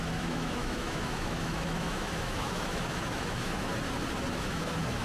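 Steady rushing background noise of a large indoor store hall, with faint distant voices.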